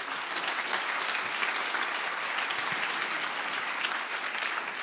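Audience applauding, many hands clapping steadily, beginning to die down near the end.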